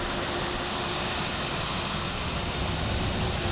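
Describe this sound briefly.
Lockheed C-5M Super Galaxy's four General Electric F138 turbofans running at taxi power as the aircraft taxis and turns. The sound is a steady rush of jet noise with a low hum and a thin high whine.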